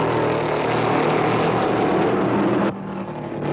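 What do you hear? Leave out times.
A pack of early-1970s NASCAR stock cars with V8 engines running at full throttle, their engines blending into one dense drone.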